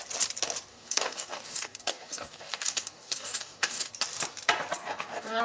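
A small hand brayer loaded with white gesso being rolled back and forth over a textured journal page, making quick, irregular clicks and scrapes.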